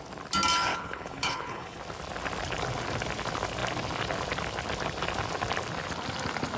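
Fish curry bubbling and crackling steadily in a pot, with a metal utensil clanking against the pot about half a second in and ringing briefly.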